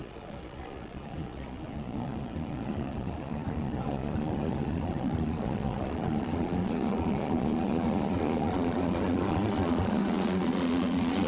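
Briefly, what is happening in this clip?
Frecciarossa high-speed train pulling into a station.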